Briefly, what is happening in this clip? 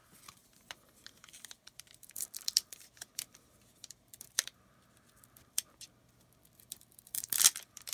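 An Upper Deck Series 1 hockey card pack wrapper being torn open and crinkled. Scattered light crackles come first.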